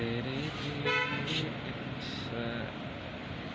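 A short vehicle horn honk about a second in, over steady street traffic noise.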